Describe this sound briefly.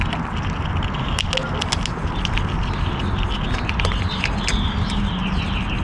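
California ground squirrels cracking and chewing seeds and nuts at a feeder tray: irregular sharp clicks and crunches.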